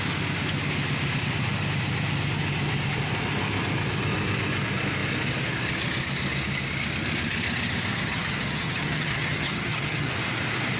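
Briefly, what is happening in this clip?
Heavy rain falling steadily, with a diesel locomotive hauling a passenger train approaching and passing.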